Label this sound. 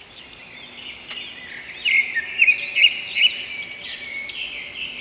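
birds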